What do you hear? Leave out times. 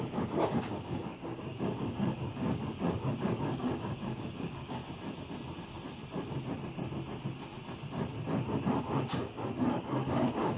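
Hand rasp scraping rigid blue foam in quick back-and-forth strokes, shaving it down a little at a time.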